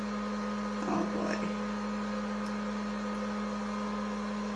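A steady machine hum: one strong low tone with fainter fixed higher tones above it, unchanging throughout.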